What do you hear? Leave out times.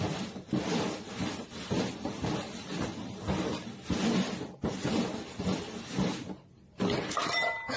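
Paper cups being knocked down and slid around on a cardboard box top while being shuffled for a shell game. A run of sharp taps comes first.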